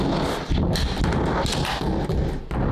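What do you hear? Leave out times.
A run of loud, heavy bangs and thuds from a door being shoved and slammed against its frame, with a deep rumble between the hits.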